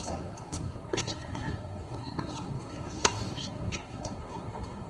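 Tennis balls being played on an outdoor hard court: a series of sharp pops from balls striking racket strings and bouncing on the court surface, the loudest a little past three seconds in.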